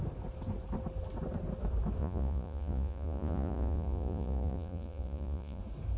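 Loud, low rumbling noise that rises and falls, with a faint steady hum.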